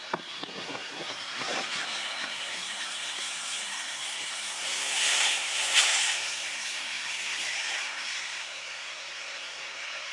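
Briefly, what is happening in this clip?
Boeing 757-200's Rolls-Royce RB211 turbofans on the landing roll just after touchdown: a high engine whine slowly falling in pitch.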